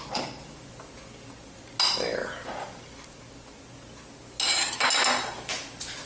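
Metal spoon clinking against a glass mixing bowl: a few light clicks at first, a single ringing clink about one and a half seconds in, and a louder clatter of clinks near the end.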